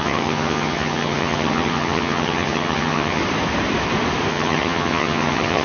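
Water rushing over the small cascades of a waterfall into a pool: a steady, even rushing noise.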